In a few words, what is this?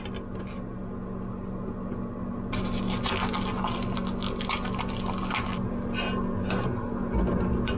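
chopsticks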